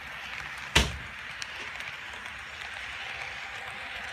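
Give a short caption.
HO scale model freight train rolling past, its wheels giving a steady whirring rattle on the track.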